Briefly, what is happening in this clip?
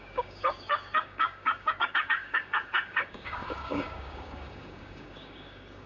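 Wild turkey calling.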